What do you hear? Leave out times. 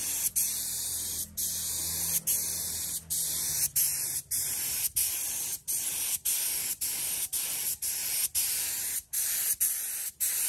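Gravity-feed paint spray gun hissing as compressed air sprays paint, in repeated passes broken by many brief dips where the trigger is eased off.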